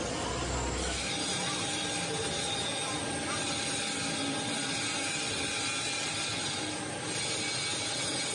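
Machine-shop machinery running steadily: a dense, even noise with faint steady whines in it, and a low hum underneath that stops about one and a half seconds in.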